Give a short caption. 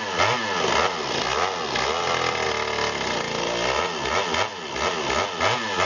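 Two-stroke chainsaw fitted with a big-bore cylinder, running and being revved up and down over and over, its engine pitch rising and falling.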